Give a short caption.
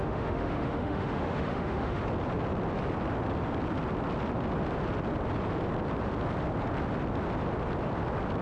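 Steady, loud rush of wind on the microphone over road noise from travelling at highway speed.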